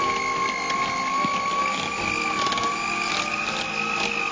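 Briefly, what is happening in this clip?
Electric hand mixer running with a steady whine as its beaters mash boiled banana in a plastic bowl.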